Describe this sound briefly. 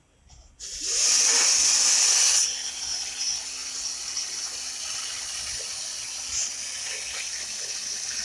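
Small homemade fan, a little electric motor run off a phone charger turning styrofoam blades, running with a steady whirring hiss and a faint low hum.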